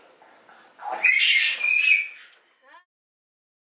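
A brief high-pitched squeal or squawk-like call about a second in, lasting under two seconds, followed by a few short rising chirps; then the sound cuts off to dead silence.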